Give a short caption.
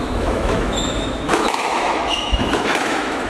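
A squash rally.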